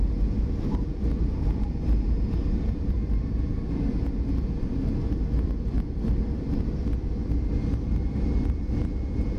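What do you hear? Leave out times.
Cabin noise inside a Boeing 737-400 descending on approach: a loud, steady low rumble of its CFM56 engines and rushing air.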